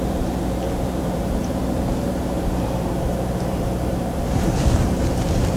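A steady low hum with no distinct event, apart from a brief slight rise about four and a half seconds in.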